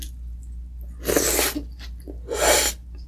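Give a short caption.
Close-miked chewing of food, with many small wet mouth clicks, broken by three louder breathy bursts.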